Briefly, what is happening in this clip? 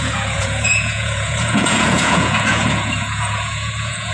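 Tractor engine running steadily as it drives over a rough, rocky dirt track.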